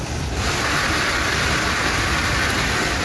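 Garden hose spraying water onto grass: a steady hiss of spray that starts about half a second in.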